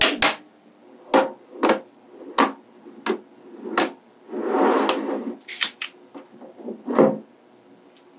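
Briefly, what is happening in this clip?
Small magnetic balls clicking and snapping together, single sharp clicks spread out with pauses.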